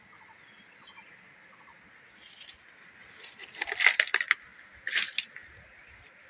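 Close crackling and scraping against the phone's microphone, a dense burst about three and a half seconds in and a shorter one a second later, from a hand against the fig tree's bark. Underneath, a faint steady insect hum and a few faint bird chirps.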